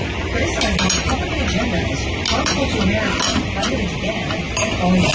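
Metal hand tools and engine parts clinking and clicking as they are handled: about eight sharp, irregular clicks over a low steady hum.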